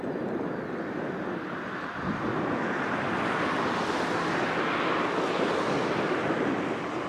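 Airbus A320 jet engines running as the airliner taxis past: a steady rushing whine that grows louder about two and a half seconds in and eases slightly near the end.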